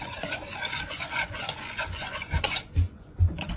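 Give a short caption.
Wire whisk beating milk and egg in a bowl: a rapid, continuous clatter of the wires against the bowl.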